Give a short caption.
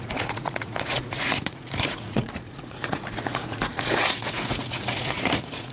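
Plastic shrink wrap being torn and peeled off a trading-card box, crinkling and crackling.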